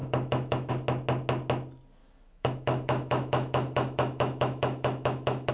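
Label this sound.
hammer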